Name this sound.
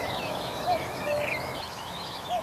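cuckoo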